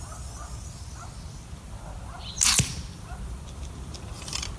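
An English longbow of about 50 lb draw being shot: a sharp crack of the string on release about halfway through, a second snap right after and a short low hum as the string settles. A faint rustle follows about two seconds later.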